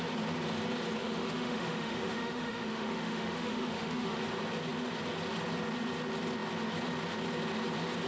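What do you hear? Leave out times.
Colchester Student gear-head metal lathe running steadily with a constant gear whine, its tool taking a roughing cut along a thin aluminium spindle.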